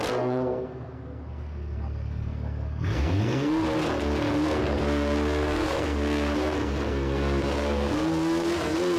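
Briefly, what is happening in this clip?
Cars pulling away under hard acceleration one after another, each engine climbing in pitch as it revs.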